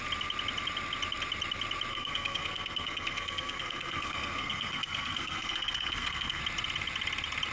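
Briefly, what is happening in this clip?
Paramotor's two-stroke engine and propeller running steadily in flight.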